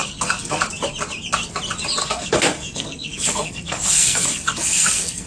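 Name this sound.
chicken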